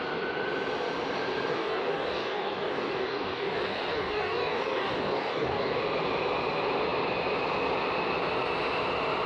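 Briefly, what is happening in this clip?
Bucharest Metro M5 train running through a tunnel, heard from inside the car: a loud, steady rush of wheels and running gear.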